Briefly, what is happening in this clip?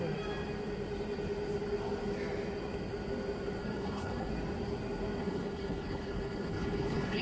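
Steady room hum with a constant drone, like an air conditioner or fan running.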